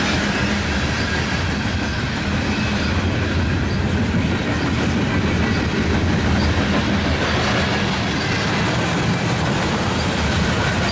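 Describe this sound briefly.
Loaded coal hopper cars of a freight train rolling steadily past, wheels clicking over the rail joints, with a faint wheel squeal at times.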